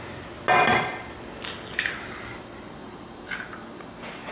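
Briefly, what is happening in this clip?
Raw eggs cracked one after another over a cast-iron skillet.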